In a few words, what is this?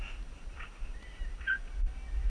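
tennis rally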